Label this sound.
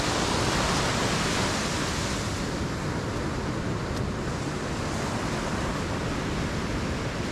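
ocean surf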